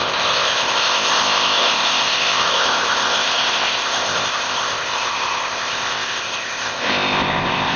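Belarus tractor's diesel engine running steadily as it pulls a heavily loaded sugarcane trolley, growing louder and deeper about seven seconds in.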